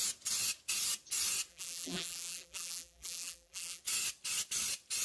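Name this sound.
spray can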